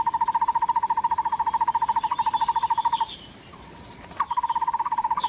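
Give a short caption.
Takur bukit barbet calling.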